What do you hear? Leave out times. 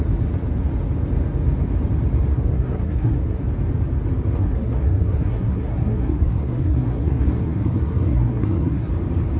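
Semi truck's engine and tyres rumbling steadily, heard from inside the cab as it rolls along a gravel road.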